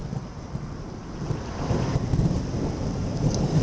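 Rolling thunder rumbling low, swelling again about two seconds in, with rain falling.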